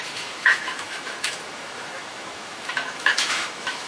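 A plastic acrylic paint bottle being handled: one sharp click a little over half a second in, a fainter click about a second later, and a few soft clicks and rustles near the end.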